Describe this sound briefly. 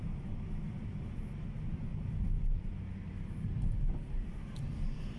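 Car engine and road noise heard from inside the cabin while driving: a steady low rumble with a faint engine hum.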